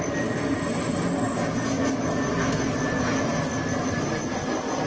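Jet airliner's engines running: a steady, loud roar with thin high whines running through it.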